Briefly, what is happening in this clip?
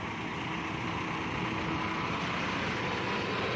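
A Foton heavy tractor-trailer drives past.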